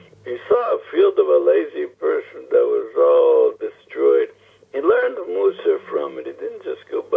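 Speech only: a man talking continuously, with a thin, narrow sound like a phone or radio recording.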